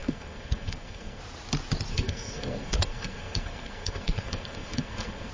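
Typing on a computer keyboard: a run of irregular key clicks, with one louder keystroke about three seconds in.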